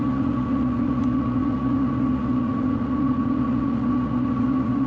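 A steady electrical hum with a constant high tone above it, and a faint click about a second in.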